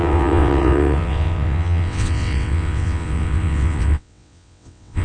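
Freight locomotive air horn sounding a held chord that stops about half a second in, over the low steady rumble of a passing freight train. The sound drops out for about a second near the end.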